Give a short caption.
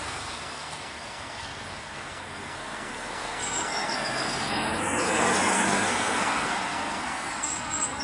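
Road traffic.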